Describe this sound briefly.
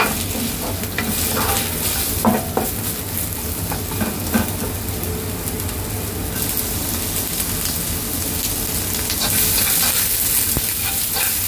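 Sliced onions sizzling in hot cooking oil in a non-stick wok as they are sautéed, stirred with a wooden spatula and chopsticks, with occasional light taps of the utensils on the pan.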